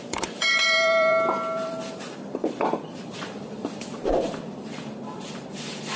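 A bell-like notification chime rings about half a second in and fades over a second and a half. Two heavy knocks follow, bricks set down on a concrete floor, the second as loud as the chime.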